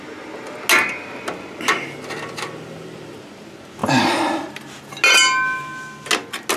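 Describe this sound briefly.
Metal clinks and clanks of drum-brake hardware, the return springs and shoes, being worked off the backing plate with a spring hook tool. Several sharp clinks, two of which ring briefly, with rustling scrapes between them.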